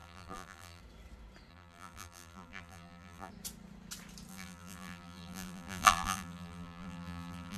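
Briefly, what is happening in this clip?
Fallen custard apples being picked up off dry ground and put into a bowl: scattered light knocks and rustles.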